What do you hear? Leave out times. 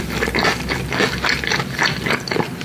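Close-miked crunching of crisp food being bitten and chewed, many irregular crisp crunches.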